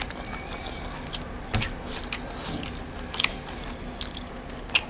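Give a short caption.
Close-up chewing and biting of crispy-coated fried chicken.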